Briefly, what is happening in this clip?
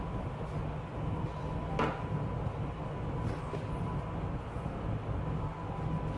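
Steady low rumble of kitchen machinery with a thin steady whine above it, broken by a couple of sharp knocks.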